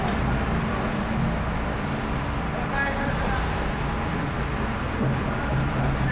Morning dustmen, Smíchov
Scary sounds woke me up in the morning